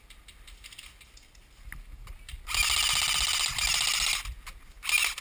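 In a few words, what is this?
airsoft gun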